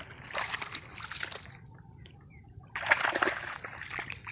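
Shallow pond water splashing and sloshing as someone wades and moves about in it. The sound thins out briefly about two seconds in, then denser, louder splashing resumes.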